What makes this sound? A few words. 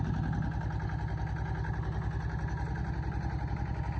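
engine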